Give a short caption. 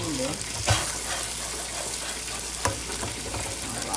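Eggs with onion and peppers sizzling steadily in an electric skillet. A slotted spatula scrapes and taps the pan as the eggs are stirred and turned, giving many small clicks over the frying.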